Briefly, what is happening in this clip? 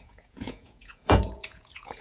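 Close-up chewing and mouth sounds of a person eating dumpling soup.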